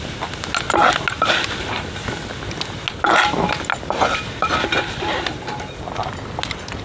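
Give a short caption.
Ground Italian sausage frying in a hot, oiled cast-iron Dutch oven.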